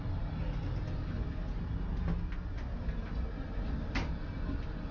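Steady low rumble of a moving passenger train, heard from inside the carriage. In the second half a metal door latch bolt is worked, giving two loud sharp clicks about a second apart and then a short rattle of clacks near the end.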